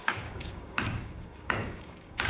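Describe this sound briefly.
Lumps of rock salt being pounded with a heavy pestle in a small mortar.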